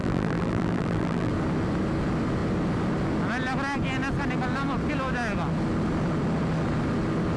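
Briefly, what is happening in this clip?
KTM RC 390's single-cylinder engine running hard at a steady high speed, mixed with heavy wind rush on the microphone.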